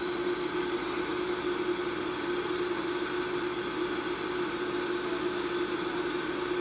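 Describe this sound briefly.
ČSD class 434.2 steam locomotive standing in steam.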